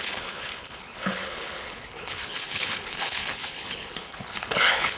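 Footsteps and scuffing on dry leaf litter and twigs: irregular rustling and crackling with a few sharp clicks.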